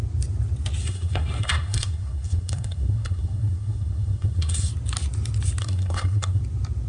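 Fingers handling and turning a plastic robot toy dog: light clicks and brief scrapes of skin on hard plastic, clustered about a second in and again near five and six seconds, over a steady low hum.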